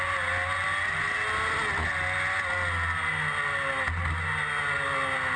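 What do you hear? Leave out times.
Onboard sound of a Formula Predator's single-seater race car's 600cc engine at racing speed. The revs rise and fall over and over, with quick drops at each gear change.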